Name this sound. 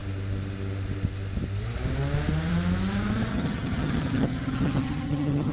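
drone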